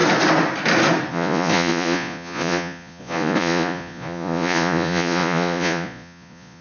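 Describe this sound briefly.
Stackable chairs being scraped and knocked down on a hard floor, with footsteps.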